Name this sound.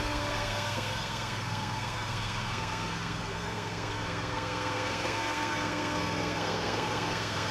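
lawn mower engine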